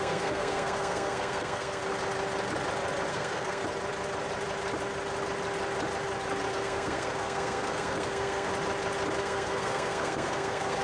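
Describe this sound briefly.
Tangye horizontal stationary engine running steadily, its flywheel turning. A regular beat of mechanical knocks and clicks rides over a steady hum.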